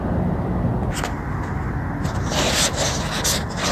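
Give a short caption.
Handling noise from the person moving with the camera.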